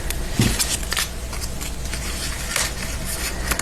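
Paper and cardstock being handled on a tabletop: small die-cut pieces picked up and laid down, giving a few faint clicks and rustles, the sharpest just under three seconds in.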